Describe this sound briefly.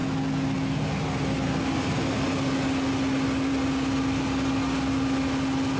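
Steady, loud drone of running machinery in an aircraft hangar, carrying a constant low hum.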